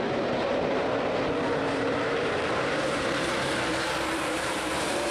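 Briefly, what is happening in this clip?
Dirt late model race cars' V8 engines running hard around a dirt oval, several at once in a continuous din whose pitch wavers up and down as the cars go through the turns and down the straights.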